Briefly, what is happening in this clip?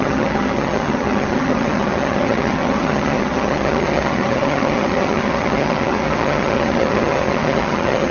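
Kruger commercial exhaust fan running steadily: a loud, even rush of air over a steady hum of several low tones.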